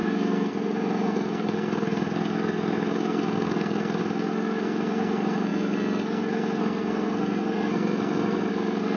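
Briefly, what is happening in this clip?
Honda CRX Si's four-cylinder engine idling steadily with the hood open, on its first start-up.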